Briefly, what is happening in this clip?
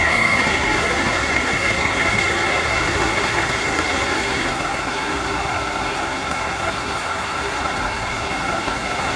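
Suzuki V-Strom DL1000's V-twin engine running steadily while the bike is ridden along a dirt track.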